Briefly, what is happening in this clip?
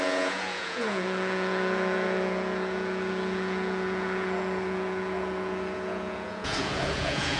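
Race car engines at hard throttle on a hillclimb, several cars in turn, each engine's pitch climbing and dropping again and again. The sound changes abruptly a few times as one car's run gives way to the next.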